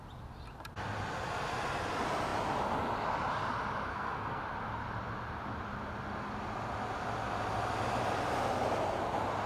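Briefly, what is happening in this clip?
Road traffic.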